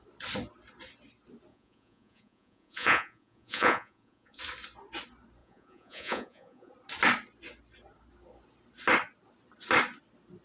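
Kitchen knife chopping cucumber into cubes on a plastic cutting board: about nine sharp, unevenly spaced chops, roughly one a second.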